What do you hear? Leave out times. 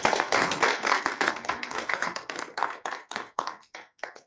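Small audience applauding.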